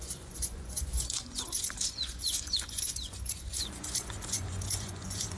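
A knife scraping the scales off a whole rohu fish in quick, repeated strokes, each a short scratchy click.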